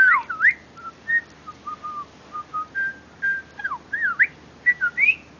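A talking parrot whistling and chattering: a few loud rising and falling whistles at the start, then a run of short, quieter notes, and more rising whistles near the end.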